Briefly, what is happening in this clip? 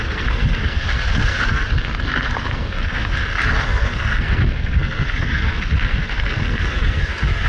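Mountain bike riding fast over dirt singletrack, heard from a handlebar-mounted camera: steady wind rumble on the microphone, tyres rolling over loose dirt and gravel, and frequent knocks and rattles from the bike over bumps.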